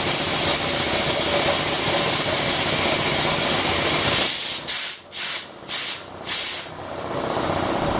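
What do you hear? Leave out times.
Belt-driven single-cylinder air compressor, driven by an old McColl electric motor, starts up and runs steadily with no knocks or rattles.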